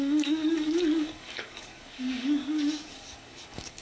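A woman humming a wavering tune with her mouth closed. She breaks off about a second in and hums a shorter phrase again near the middle. A few light clicks sound between the phrases.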